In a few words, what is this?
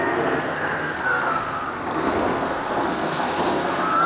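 siren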